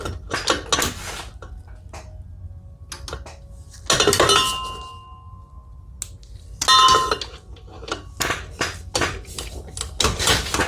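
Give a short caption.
Hand tools working a bolt in metal: a socket wrench and torque wrench clicking and clanking.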